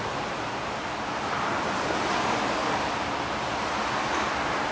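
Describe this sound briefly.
Metro-station escalator running as it carries the rider upward.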